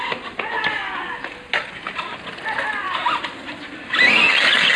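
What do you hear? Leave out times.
Electric-converted Traxxas Revo RC monster truck driving hard on rough asphalt.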